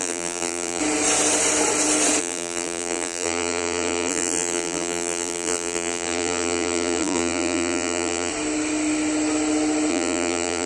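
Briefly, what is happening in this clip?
Wood lathe running with a steady hum while a turning tool cuts the spinning wooden blank.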